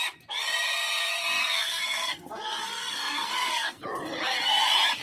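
Several young pigs squealing loudly and almost without a break while crowding a feed trough: long, high-pitched squeals broken by a few short pauses.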